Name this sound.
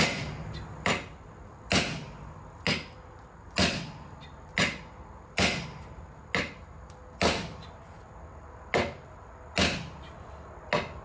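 hammer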